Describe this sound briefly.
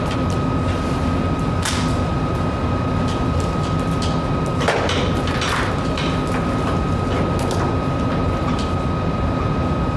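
A steady hum with a faint high whine, overlaid by irregular clacks and knocks, a few of them sharp, as the parts of a table tennis robot and its ball-catch net are handled and set up.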